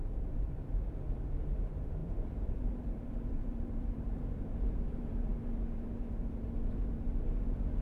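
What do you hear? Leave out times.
A 16-foot moving van towing a car carrier, cruising on the highway, heard from inside the cab: a steady low rumble of engine and road noise with a constant engine drone.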